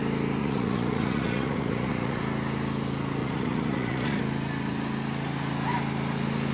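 John Deere riding lawn mower's engine running at a steady, unchanging pitch as the mower is driven along.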